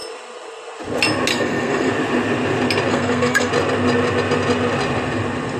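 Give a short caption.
Motorized scroll-bending machine running with a steady hum as it curls a flat steel bar into a scroll.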